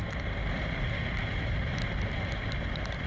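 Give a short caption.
Steady wind rush and rumble from riding a Piaggio X Evo 125 scooter at speed on a wet road, with wind buffeting the microphone.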